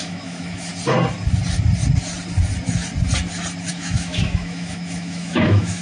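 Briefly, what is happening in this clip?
Soft rubbing and handling noises of wool yarn and a crochet hook being worked.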